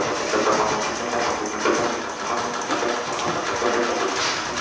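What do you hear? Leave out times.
Trumpet played in free improvisation with extended technique: held, buzzy notes with a fast flutter running through them, broken by short breaths.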